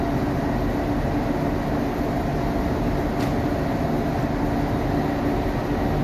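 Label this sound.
bread oven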